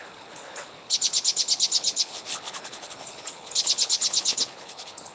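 A small songbird singing: two runs of rapid, evenly repeated high notes, about ten a second, each lasting about a second, with fainter chirps between them.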